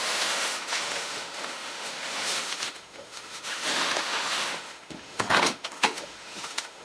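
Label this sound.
car door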